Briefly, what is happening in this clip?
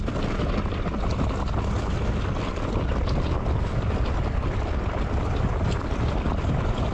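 Mountain bike descending a rough trail at speed: wind rushing over the on-board microphone, tyres crunching over dirt and stones, and the bike rattling with many small knocks.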